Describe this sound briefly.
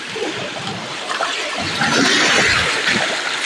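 Small sea waves lapping and washing at the shoreline.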